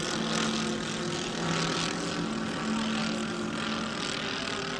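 Propeller engines of a giant-scale radio-controlled B-17 bomber model flying overhead: a steady multi-engine drone whose pitch shifts slightly as it passes.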